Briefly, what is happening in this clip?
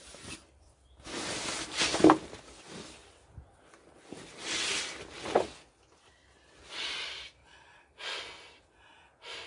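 A person blowing up a vinyl inflatable pool by mouth.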